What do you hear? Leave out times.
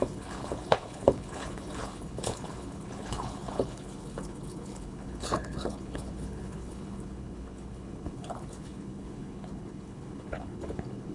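Chopsticks mixing sauce-coated yeolmu bibim-guksu noodles in a stainless steel bowl: wet stirring and squelching, with sharp clicks of the chopsticks against the metal.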